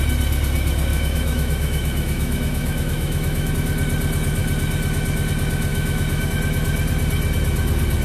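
A 2000 Chevy S10's 2.2-litre four-cylinder engine idling steadily, with a faint steady whine above the low engine note.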